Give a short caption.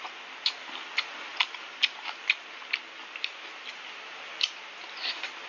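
Close-up crunching and chewing of crispy deep-fried street food.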